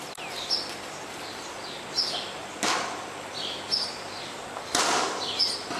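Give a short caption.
Small birds chirping over and over, short high chirps mixed with quick downward-sliding calls.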